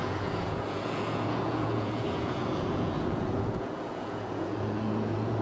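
City traffic: a steady rumble of road noise with the low hum of vehicle engines, which swells twice, about half a second in and again near the end.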